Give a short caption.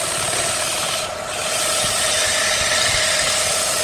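Electric wood lathe running steadily with its motor whining, while sandpaper held in a gloved hand hisses against the spinning redwood bowl.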